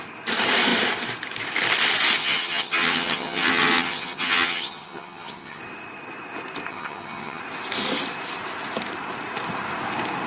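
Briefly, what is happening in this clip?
Sheets of newspaper being crumpled and rustled in irregular bursts.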